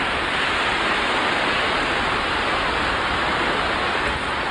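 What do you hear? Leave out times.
Ocean surf breaking and washing in the shallows, a steady rushing noise.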